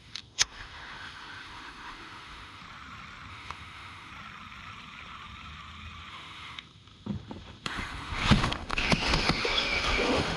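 Steady hiss of water around a fishing kayak with a couple of sharp clicks, then from about seven seconds in much louder splashing and clattering against the kayak, typical of a fish being pulled in at the hull.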